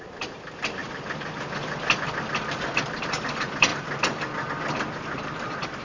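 Small vineyard tractor's engine running as it comes down a rutted dirt track, growing louder from about a second in as it approaches, with irregular sharp knocks and rattles.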